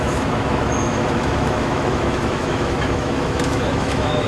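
A steady, even engine drone from idling emergency vehicles, with a few faint clicks near the end.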